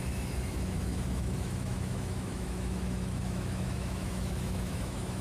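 Steady low engine drone, running evenly without change.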